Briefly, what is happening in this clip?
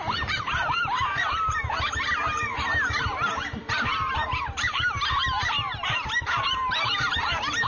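Dogs yelping and yipping in a rapid, dense stream of short high-pitched cries, during a dog fight.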